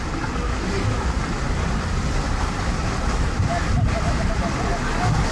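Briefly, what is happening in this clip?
Rushing canal water with paddles splashing as narrow flat-bottomed boats are driven through it, under faint chatter of onlookers. A single sharp knock comes late on.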